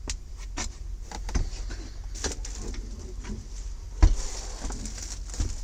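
Knocks, taps and rustling from a truck cab's interior trim panel being handled and pressed into place, with one sharp knock about four seconds in, over a steady low hum.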